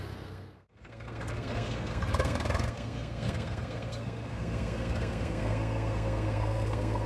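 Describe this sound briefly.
A few knocks and clicks as someone climbs onto a Swaraj 843 XM tractor.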